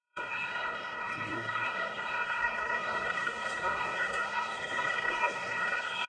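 Carabinieri patrol car sirens sounding as the cars approach, several steady tones at once; the sound starts abruptly and is cut off suddenly near the end.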